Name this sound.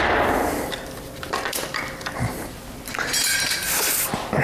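compound bow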